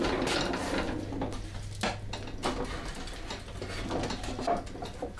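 Handling noises from a Snapper riding mower's steel front frame being turned over: rubbing and light knocks with a few sharp clicks, over a low steady hum.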